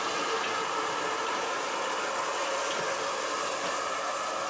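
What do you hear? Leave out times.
LMS Fowler 4F 0-6-0 steam locomotive 44422 moving slowly past along the platform road, wheels rumbling on the rails with a few sharp clicks.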